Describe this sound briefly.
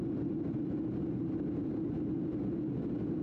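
Steady in-flight cabin noise of a Boeing 737-700 with CFM56 engines, a constant loud rush of engine and airflow noise with a strong low hum and no changes.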